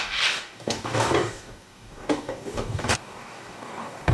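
Kitchenware being handled: several short knocks and clatters, then a heavier, dull thump near the end.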